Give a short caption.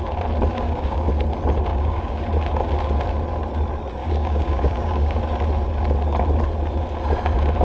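Bicycle tyres rolling and crunching over a gravel trail, with many small clicks and rattles from the bike. A steady low rumble of wind runs under it on the bike-mounted camera's microphone.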